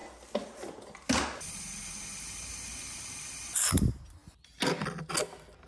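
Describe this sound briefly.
Washing gear being handled: a string of clicks and knocks from a hose fitting and a garden hose being unhooked and dragged across tiles.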